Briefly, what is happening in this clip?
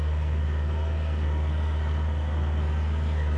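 Diesel engine of a 2012 Kioti DK40se compact tractor running at a steady speed with a deep, even drone, while its loader-mounted root rake works through fern roots.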